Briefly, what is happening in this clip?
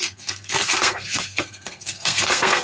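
Pages of a paperback book being flipped and turned by hand, a faint irregular run of soft paper rustles and flaps.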